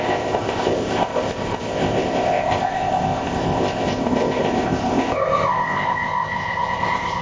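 Electric commuter train running close alongside the platform: wheels rumbling on the rails, and a motor whine that slowly rises in pitch as it gathers speed. About five seconds in, several high steady whining tones come in over the rumble.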